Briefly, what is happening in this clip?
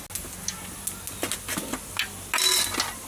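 Metal kitchen tongs clicking and tapping against a mixing bowl while battered chicken pieces are lifted out and turned in dry coating flour.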